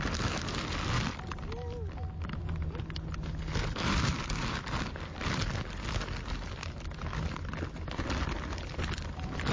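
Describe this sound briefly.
Bison crowding a truck's open window for feed: repeated close knocks and bumps against the truck and microphone over a steady low rumble.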